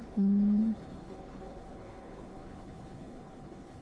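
A woman humming two short held notes, the second lower and louder, ending about a second in.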